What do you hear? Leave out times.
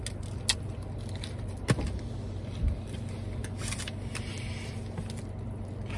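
Chewing and biting into a crispy fried-shrimp po'boy, with scattered crunches and wet mouth clicks.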